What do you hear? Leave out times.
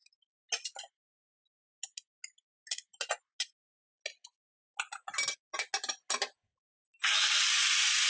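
Scattered light metallic clinks and knocks of parts being handled.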